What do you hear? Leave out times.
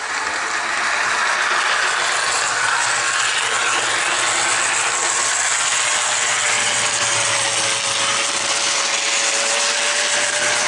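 HO-scale Bowser C-636 model diesel locomotive running on the track, new with little run time, its motor and truck gears giving a steady whirring, ratchety mechanical noise.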